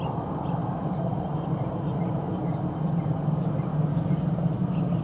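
Distant BNSF freight train led by GE ES44C4 diesel locomotives approaching, heard as a steady low engine rumble that grows a little louder partway through.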